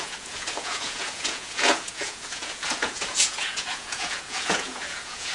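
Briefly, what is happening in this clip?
Two poodles play-wrestling on a bed: faint, scattered scuffles and short dog noises.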